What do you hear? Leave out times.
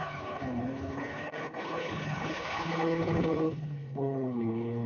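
Rally car engines revving hard through a hairpin, the pitch climbing through the gears and falling on braking and downshifts.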